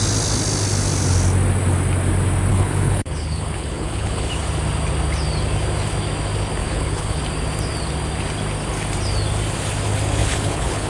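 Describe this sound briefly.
An engine-driven water pump runs steadily with a low hum.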